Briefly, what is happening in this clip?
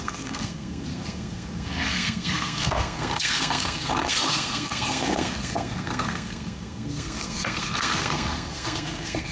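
Paper pages of a large illustrated book being turned by hand.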